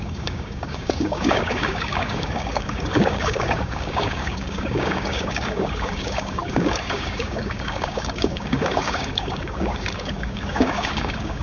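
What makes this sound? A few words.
kayak water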